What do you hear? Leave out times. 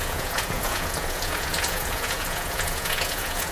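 Onions and masala paste frying in hot oil in a wok, a steady sizzle with faint scattered crackles.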